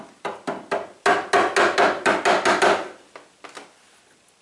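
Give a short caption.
Quick hammer taps driving a flat steel pry bar in between a pinball cabinet's wooden side and its metal trim rail to work the nails loose. The bar rings with each strike.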